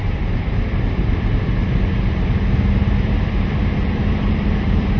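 Class 56 diesel locomotive's Ruston-Paxman V16 engine working as it hauls the train, heard from an open coach window over the steady rumble of the wheels on the track. A steady engine note comes in about two seconds in.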